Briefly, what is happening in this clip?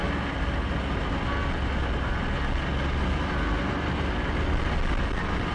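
Snowmobile engine running steadily under way, heard from on board, with a strong low rumble.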